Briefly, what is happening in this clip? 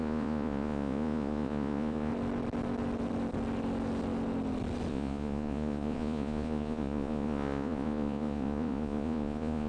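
ATV engine running at a steady, nearly constant speed under way, with small shifts in revs.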